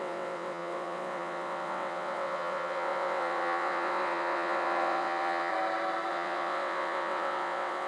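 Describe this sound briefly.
Ideafly MARS 350 quadcopter's motors and propellers buzzing as it flies circles on its own in circle mode.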